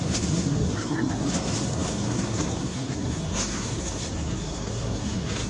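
Monkeys moving over dry fallen leaves: scattered crackling rustles, with a few brief high chirps about a second in.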